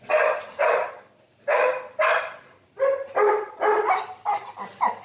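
Labrador retriever giving about ten short, whiny barks, mostly in pairs, fussing to be petted and massaged.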